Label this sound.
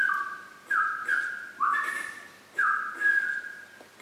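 whistling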